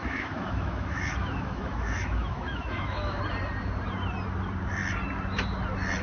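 Birds calling: a short call repeated roughly once a second, over the thin twittering of small songbirds.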